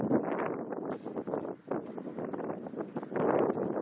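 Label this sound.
wind noise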